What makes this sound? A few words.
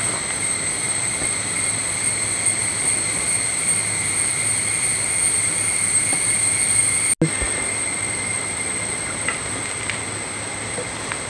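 fried snack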